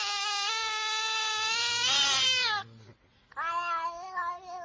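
Domestic cat yowling: one long drawn-out call that drops in pitch and stops a little under three seconds in, then a second, shorter call after a brief pause.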